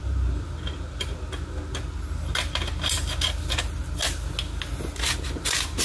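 Metal-on-metal clicks and clacks of a Remington Model 11-48 shotgun's barrel being slid back onto the magazine tube over the new recoil spring and friction ring. A few scattered clicks at first, then a quicker run of sharp clicks in the second half.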